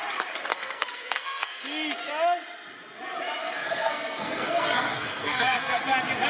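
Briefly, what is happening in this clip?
A basketball bouncing on a hardwood gym floor in repeated sharp knocks during play, with voices of players and spectators echoing in the large hall.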